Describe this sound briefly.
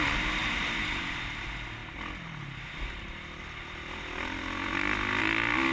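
Motocross bike engine heard from a camera on the bike as it is ridden around a dirt track, revving up in hard surges and dropping off the throttle several times.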